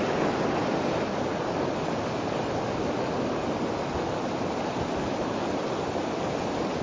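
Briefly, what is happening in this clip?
Storm runoff flowing down a normally dry wash after a hail and rain storm: a steady rush of water.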